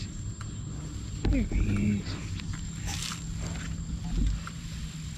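A sharp knock about one and a half seconds in, followed at once by a short burst of a woman's voice. Otherwise brief faint rustles and snuffles as basset hounds nose through grass, with a low thump near the end.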